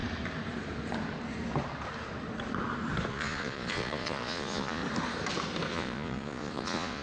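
Ice hockey play on a rink: sharp clacks of sticks and puck on the ice, scattered irregularly throughout, over a steady background hum of the arena.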